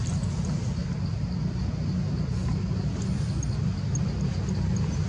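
Steady low rumble of outdoor background noise, with a faint steady high tone and a few faint short high chirps in the second half.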